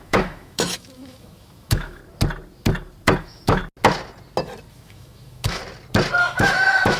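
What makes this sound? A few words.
knife chopping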